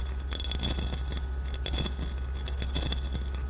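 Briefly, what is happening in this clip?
Polished palm stone handled in ringed hands: many small, irregular glassy clicks and light scrapes over a steady low hum.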